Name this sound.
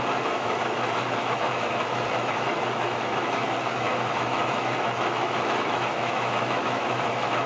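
milling machine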